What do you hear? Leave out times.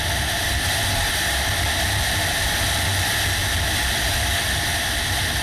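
Yamaha XT660R's single-cylinder engine running steadily at road speed, heard from a helmet camera with heavy wind rushing over the microphone.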